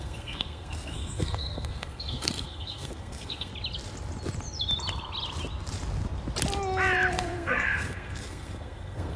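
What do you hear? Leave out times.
Woodland birds chirping.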